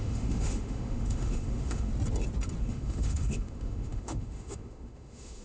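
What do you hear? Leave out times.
A car's V8 engine, heard from inside the car: a low rumble while cruising.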